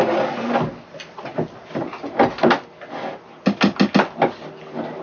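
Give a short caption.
Knocks, clunks and creaks of wood as a pry bar works at the old wooden countertop around a boat's built-in icebox fridge. The sharp knocks come in uneven clusters.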